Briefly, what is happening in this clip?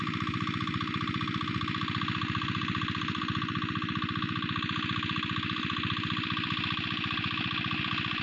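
Water-cooled single-cylinder diesel engine running steadily under load, driving an irrigation water pump.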